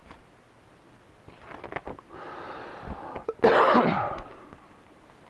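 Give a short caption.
Paper leaflets and packaging handled, with small clicks and rustles.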